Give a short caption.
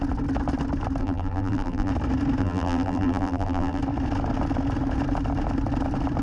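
Electric motor and gearbox of a scale RC truck running steadily, a constant whine over a rumble of plastic tyres and chassis on rough concrete, heard up close from a camera mounted on the truck.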